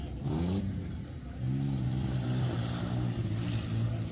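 Truck engine in a Tuff Trucks obstacle-course run, revving hard: the pitch dips, climbs sharply about half a second in, then holds steady at high revs.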